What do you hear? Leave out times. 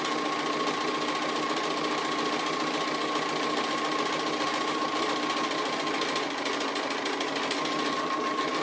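Bernina sewing machine running steadily during free-motion applique stitching, the needle going up and down rapidly with a steady motor whine.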